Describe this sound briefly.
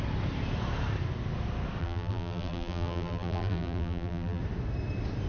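Steady traffic noise of a busy street: a continuous low rumble of passing vehicle engines and tyres.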